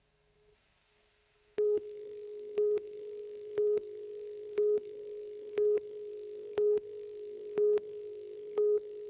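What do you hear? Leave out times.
Broadcast tape countdown-clock line-up tone.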